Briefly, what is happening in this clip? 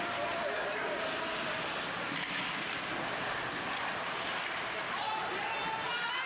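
Ice hockey play in an indoor rink: steady noise of skating and play on the ice.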